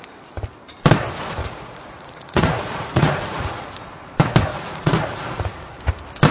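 Aerial fireworks bursting, a series of sharp booms roughly a second apart, each trailing off in a rolling echo.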